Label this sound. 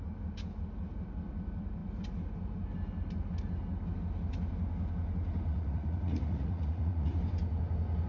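diesel locomotive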